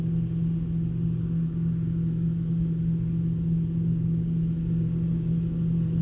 Green Ln, Malton, UK - Combine harvesting ...
Combine harvesting ... movement from tractors and trailers ... open lavalier mics clipped to sandwich box ...